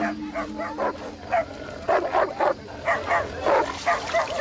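Several dogs barking rapidly and repeatedly, two or three sharp barks a second: defensive barking at a cobra they have found.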